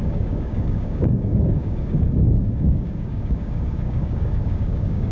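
Thunder rumbling during a storm: a deep, continuous rolling noise.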